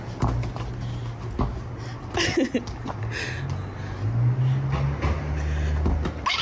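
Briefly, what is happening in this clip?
Soccer ball kicked on a concrete sidewalk.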